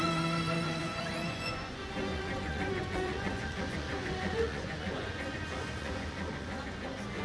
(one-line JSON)
{"title": "Danza ritual del fuego by a street orchestra", "date": "2010-09-11 16:45:00", "description": "Street orchestra plays Danza ritual del fuego by Manuel de Falla, Place Colette, Paris. Binaural recording.", "latitude": "48.86", "longitude": "2.34", "altitude": "47", "timezone": "Europe/Paris"}